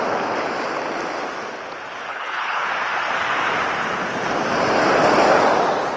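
Sea waves breaking and washing onto a shingle beach, a steady rushing that eases about one and a half seconds in, then swells to its loudest near the end.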